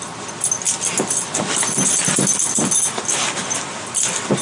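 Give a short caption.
Small schnoodle dog digging and pawing in blankets in its bed to bury its toy.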